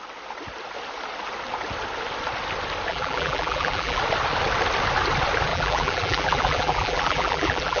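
Water running and splashing into a garden pond, a steady rushing that swells over the first few seconds, then holds level.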